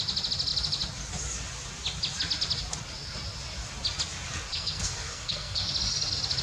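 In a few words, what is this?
wildlife calls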